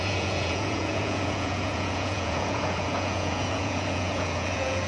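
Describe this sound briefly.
JCB crawler excavator's diesel engine running steadily as it digs and loads soil into a dump truck.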